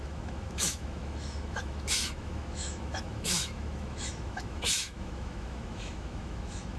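A woman sneezing repeatedly in a run of allergy sneezes: about five sharp sneezes, with smaller catches of breath between them, over a steady low rumble.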